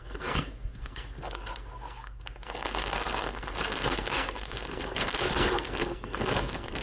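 A cardboard box flap pulled open with a couple of small knocks, then the clear plastic bag inside crinkling as hands grab and pull at it, with a few sharp crackles past the middle.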